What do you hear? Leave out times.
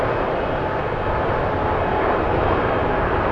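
Japan Airlines Airbus A350-900's twin Rolls-Royce Trent XWB turbofans at takeoff thrust: a steady jet roar through the takeoff roll and climb-out, with a faint whine drifting slightly lower in pitch.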